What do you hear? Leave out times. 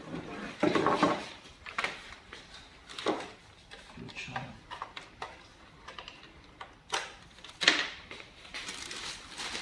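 Cardboard boxes and packing pieces being handled: scattered knocks and bumps.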